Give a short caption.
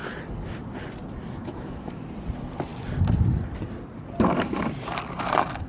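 Stiff-bristled broom sweeping scraps of cracked, dried-out plastic lifeline covering across a boat deck into a plastic dustpan: bristles brushing and small pieces scraping and clicking.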